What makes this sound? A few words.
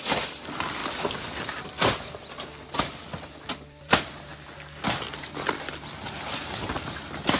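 footsteps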